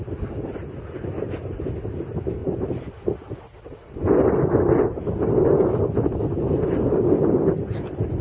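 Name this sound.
wind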